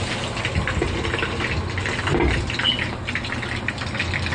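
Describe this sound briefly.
Chicken pieces deep-frying in hot oil in a pan.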